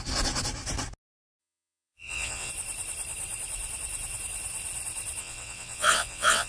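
A faint sound ends about a second in and a second of silence follows; then crickets chirr steadily in a rapid high pulsing. From about six seconds, three short pitched animal calls sound in quick succession over the crickets.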